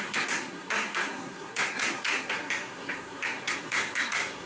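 Stick of chalk tapping and scratching on a blackboard as letters are written by hand: a quick, irregular run of short taps, about three or four a second.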